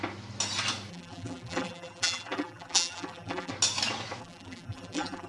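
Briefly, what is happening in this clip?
Steel tongs and a slotted spoon clinking and scraping against a steel kadhai.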